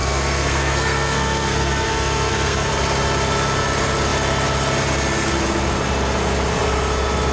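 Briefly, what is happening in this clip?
Ursus C-360 tractor's four-cylinder diesel engine running steadily while pulling a cultivating unit across a field, heard from inside the cab.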